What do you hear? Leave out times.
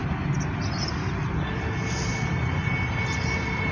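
Outdoor ambience.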